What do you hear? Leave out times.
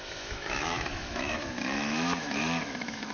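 Radio-controlled model airplane's engine and propeller buzzing overhead.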